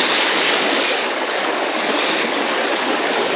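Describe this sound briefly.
River current running over a shallow riffle, a steady rushing of water.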